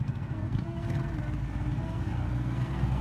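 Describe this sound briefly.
A vehicle engine running steadily at low revs, a low even hum heard from on board in slow traffic, with street traffic noise around it.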